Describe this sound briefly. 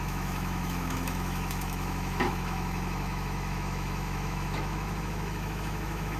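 JCB 3DX backhoe loader's Kirloskar diesel engine running steadily while the backhoe works, with a few sharp knocks from the bucket and wood.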